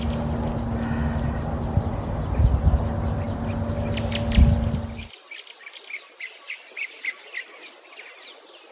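Birds chirping in short, repeated calls. A low rumble and a steady low hum are underneath them at first, then cut off abruptly about halfway through, leaving only the faint chirps.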